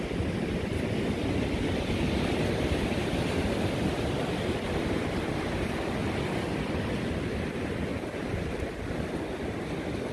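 Steady rushing of surf breaking on the beach, mixed with wind.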